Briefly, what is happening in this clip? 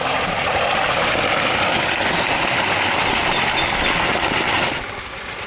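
Water pouring from a stainless-steel sheet-waterfall spout and splashing into a swimming pool.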